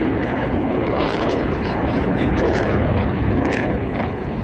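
Jet noise from F-15 fighters flying past, their twin Pratt & Whitney F100 turbofans heard as a loud, steady rush that swells a little near the middle.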